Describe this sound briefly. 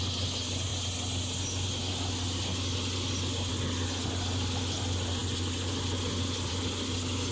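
Sonalika 750 III tractor-mounted Balkar mini combine harvester running while it cuts wheat: a steady, loud din of the tractor engine and the threshing machinery, with a low hum and a constant high hiss, without change.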